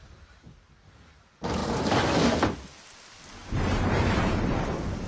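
Thunderstorm: a faint low rumble, then a sudden loud clap of thunder about one and a half seconds in, and a second long peal of thunder starting near the end, over rain.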